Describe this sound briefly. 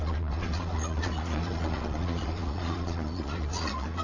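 Caterpillar 320BL crawler excavator's diesel engine running steadily while the machine travels on its steel tracks, with frequent short metallic clanks from the track links.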